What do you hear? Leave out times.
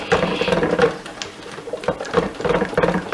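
Immersion (stick) blender mixing lye solution into oils in a stainless steel pot for cold process soap.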